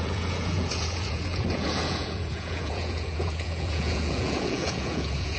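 Water splashing and lapping as African elephants wade and swim in a waterhole, over a steady low rumble.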